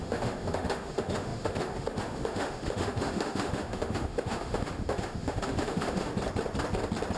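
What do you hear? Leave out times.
Summer toboggan sled running fast down a metal trough track: a dense, continuous rattling clatter over a steady rushing noise.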